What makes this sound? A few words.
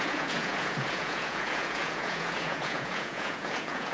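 audience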